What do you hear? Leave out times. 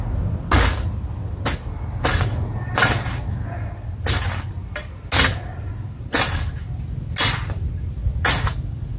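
A hand hoe's metal blade chopping into garden soil.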